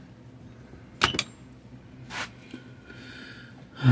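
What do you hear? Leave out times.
Small clicks and taps of thin laser-cut plywood model parts being handled and set down on a workbench.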